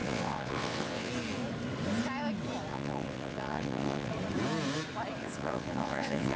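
Several dirt-bike engines revving and blipping at once, their pitches rising and falling over one another as the bikes crawl through an obstacle section.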